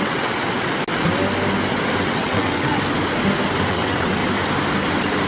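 Steady rush of churning whitewater rapids, with a brief dropout about half a second in and faint voices now and then.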